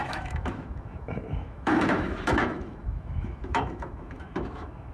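Scattered knocks and clatter of debris shifting in a scrap pile, about half a dozen, the loudest about two seconds in.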